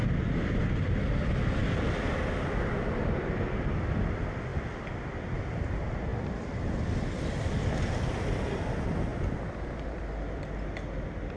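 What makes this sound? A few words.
wind noise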